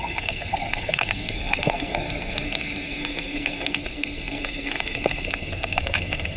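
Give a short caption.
Underwater ambience: a steady wash of water with many scattered sharp clicks and crackles, and a few louder knocks.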